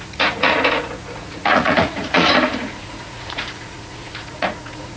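Dishes and utensils clinking and clattering as they are handled on a table: about half a dozen short knocks at uneven intervals.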